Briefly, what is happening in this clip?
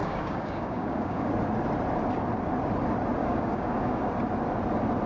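Steady cabin noise of a Boeing 777-200 in cruise flight: engine and airflow noise with no change in pitch.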